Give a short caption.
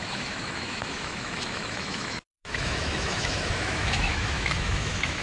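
Steady hiss of light rain and runoff water trickling over a wet asphalt road.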